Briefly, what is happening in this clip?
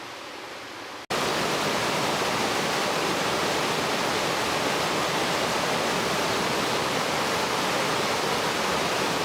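Greer Spring's spring branch rushing over rocks and fallen logs in a steady hiss.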